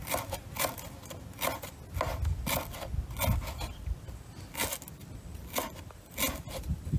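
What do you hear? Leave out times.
Kitchen knife chopping garlic on a wooden chopping board.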